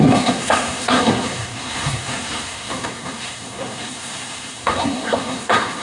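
Water spinach sizzling in a metal wok while a wooden spatula stirs and scrapes it. The spatula knocks against the pan several times in the first second or so and again near the end.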